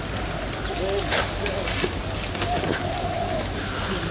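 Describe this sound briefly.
A few sharp knocks.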